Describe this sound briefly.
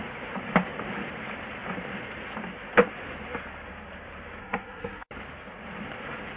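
Drain-inspection camera and its push rod being pulled back through a sewer pipe.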